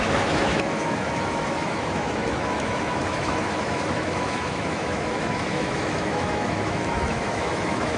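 Steady rush of a river running high.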